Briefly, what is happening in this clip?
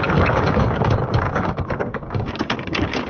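Many hard balls, colourful balls and clear crystal glass balls, rolling and knocking down a long perforated wooden board, a dense rattling clatter of small knocks.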